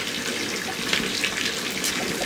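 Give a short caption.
Water running steadily, as from a tap or pipe, with a few small knocks and splashes.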